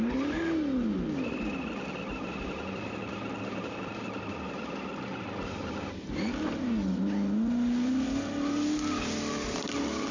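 1/8-scale Double Eagle Land Rover Defender RC crawler's electric motor and gearbox whining, rising and falling in pitch as it is throttled up and down over rocks, twice. A sharp knock comes near the end.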